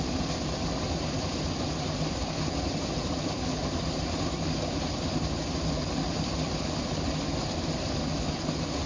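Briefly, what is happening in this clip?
Small stream rushing and churning as white water down a stone-lined channel: a steady, unbroken rush with a deep low rumble.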